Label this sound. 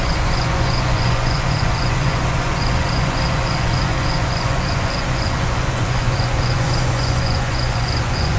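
cricket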